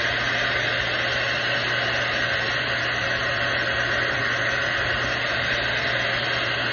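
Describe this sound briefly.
Handheld hair dryer blowing on its cool setting, a steady rush of air, used to dry freshly applied paint.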